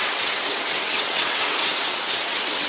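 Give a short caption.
Stone mano being pushed over corn kernels on a stone metate: a steady rasping grind with scattered small clicks and cracks.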